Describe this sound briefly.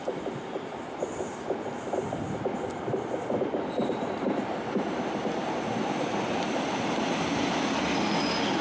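Transport for Wales Class 150 Sprinter diesel multiple unit running into the platform, its rumble growing louder as it draws alongside.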